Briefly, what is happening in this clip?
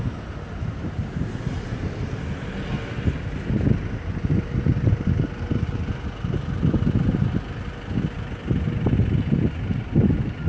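Wind buffeting the microphone in irregular low gusts, over a steady background hiss of open-air beach noise.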